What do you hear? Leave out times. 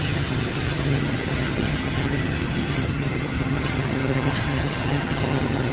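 Steady rumble of a freight train's loaded autorack cars rolling past on steel wheels.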